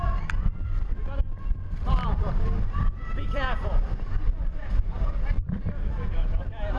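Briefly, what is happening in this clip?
Super Typhoon Haiyan's wind and rain blowing hard against the microphone in a steady low rumble, with people shouting to each other at intervals and floodwater sloshing as they wade.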